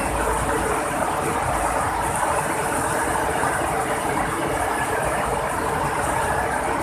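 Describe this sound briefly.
Shallow river water rushing steadily over rocks and small rapids.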